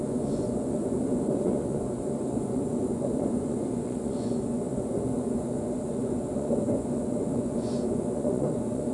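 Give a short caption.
Running noise of an ES2G Lastochka electric multiple unit heard from inside its driving cab while it moves. A steady rumble from the wheels on the rails, with occasional light knocks.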